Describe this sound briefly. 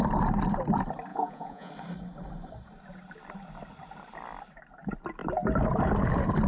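Scuba diver's open-circuit regulator breathing underwater.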